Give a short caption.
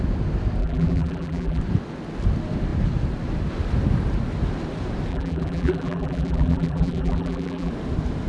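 Wind rumbling on the microphone over waves at an inlet, with a boat's engine in the mix.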